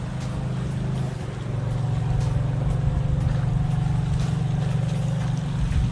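A motorboat engine drones steadily, getting louder about a second in. Under it, water drips and splashes as a cast net is hauled up out of shallow water.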